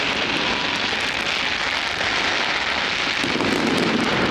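Fireworks crackling densely and continuously: a steady, rain-like hail of small pops from crackling effects.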